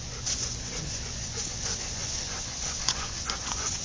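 Golden retrievers panting over a steady low rumble, with a few short clicks here and there.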